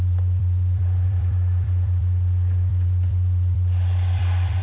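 Steady low electrical hum at one even pitch, with a faint soft noise about four seconds in.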